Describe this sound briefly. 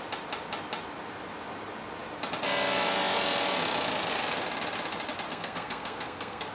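Pneumatic robot arm running under a 5.0 kg load at its tip: a steady rapid clicking with a hiss of air.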